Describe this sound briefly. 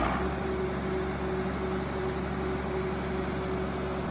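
John Deere 4430 tractor's six-cylinder turbocharged diesel engine running at a steady idle.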